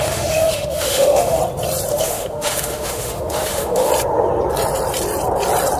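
Cow being milked by hand: streams of milk squirting one after another into a pail, with a wavering hollow swish.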